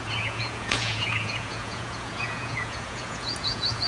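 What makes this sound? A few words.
bird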